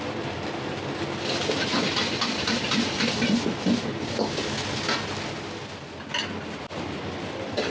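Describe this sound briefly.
Food sizzling as it is stir-fried in a hot wok, with a metal ladle scraping and clacking against the pan.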